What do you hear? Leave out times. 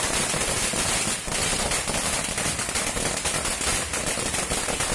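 A 5000-wala ladi, a long chain of small firecrackers, going off continuously: a dense, unbroken rattle of bangs.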